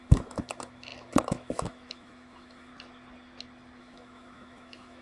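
A quick flurry of sharp clicks and knocks in the first two seconds, the first the loudest, from keyboard and mouse handling at the computer, then a few faint ticks, over a steady low hum.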